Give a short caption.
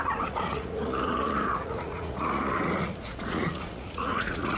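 A pug growling in short, repeated bouts while play-fighting, mouthing and pawing at a person's slipper.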